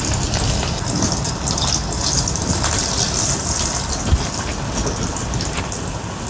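Pudachi wadi, flour-wrapped coriander rolls, deep-frying in hot oil in a steel kadhai over a low gas flame: a steady high sizzle with small crackles.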